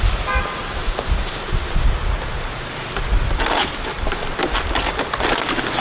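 Wind buffeting the microphone as a steady low rumble, with a run of sharp plastic clicks and rattles in the second half as a vinyl siding outside-corner post is handled and pressed into place against the siding.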